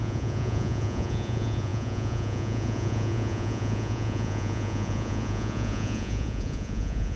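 Eicher truck's diesel engine running steadily as the truck drives, a continuous low hum over road noise.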